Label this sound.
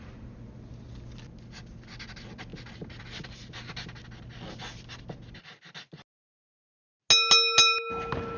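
bell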